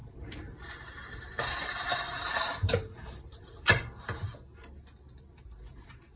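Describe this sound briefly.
A few sharp clicks and knocks as a countertop toaster oven's glass door is pulled open, with a short rustle of handling just before.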